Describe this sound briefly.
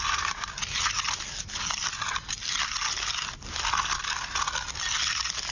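Marshalltown steel edging trowel scraping along the edge of a wet concrete slab, a continuous rasping in long strokes with a few brief breaks, as the slab edge is formed and finished.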